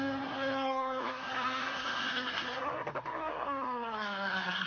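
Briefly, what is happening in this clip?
BMW E30 engine held at high revs while the car spins, the rear tyres screeching continuously.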